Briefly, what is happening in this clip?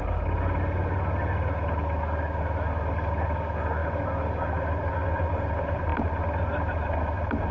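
Steady low rumble of a moving golf cart, heard from on board.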